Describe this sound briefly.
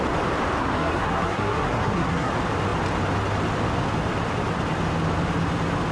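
Jet engines of an Airbus A330-300 at takeoff power, a steady roar as the airliner lifts off and climbs away.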